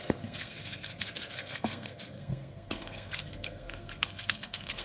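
Small plastic packet of sugar sprinkles being shaken and tapped over a pie's filling: a quick run of faint ticks and rustles.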